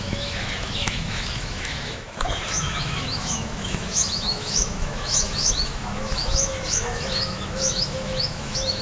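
Small birds chirping: quick, high, falling chirps repeating several times a second, starting after a brief loud knock about two and a half seconds in.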